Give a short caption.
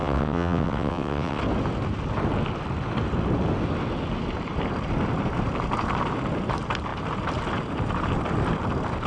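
Wind rushing over the microphone and mountain-bike tyres rumbling over rocky dirt singletrack on a fast descent, with scattered clicks and rattles from the bike.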